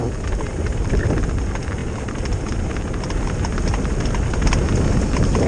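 Mountain bike riding down a dry dirt and gravel trail: tyres crunching over loose stones and the bike rattling in a stream of small irregular clicks, over wind rushing across the microphone.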